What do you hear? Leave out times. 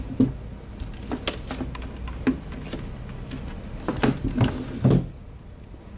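Plastic clicks and knocks from a small battery-powered LED camping light being turned over and picked at by hand.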